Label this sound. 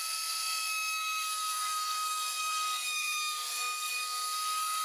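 router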